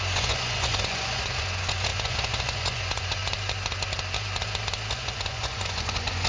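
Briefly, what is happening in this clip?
Snowmobile engine catching and running.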